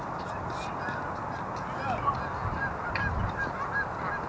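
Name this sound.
geese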